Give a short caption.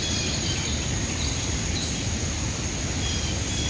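Outdoor insect chorus, crickets droning steadily at a high pitch, with scattered short high chirps and a few sharp clicks.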